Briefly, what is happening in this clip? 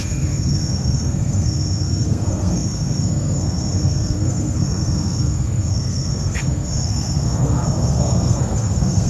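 Cricket chirping.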